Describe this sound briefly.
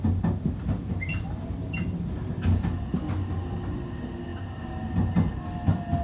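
JR West 287 series electric express train running, heard from inside the passenger car.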